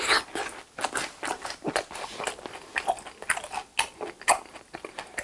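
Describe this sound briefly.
Close-miked chewing of fried BHC cheese balls: wet, crackly crunching of the fried crust in many small irregular clicks.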